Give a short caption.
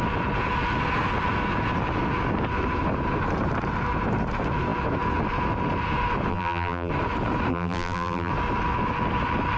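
Riding an electric scooter at speed: wind rushing over the camera's microphone and road noise, with a steady high whine running underneath.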